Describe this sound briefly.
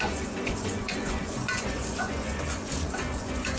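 Arborio rice toasting in hot olive oil with shallot and garlic in a stainless steel saucepan, sizzling, while a wooden spatula stirs it in irregular strokes that scrape and click against the pan.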